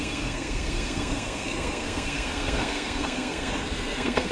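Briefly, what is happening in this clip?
Mountain bike rolling over leaf-covered dirt singletrack: steady tyre and trail rumble with a constant hum.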